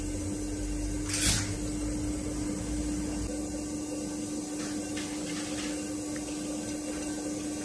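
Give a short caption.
Electric potter's wheel running with a steady hum while a metal trimming tool scrapes clay shavings from the foot of a leather-hard bowl.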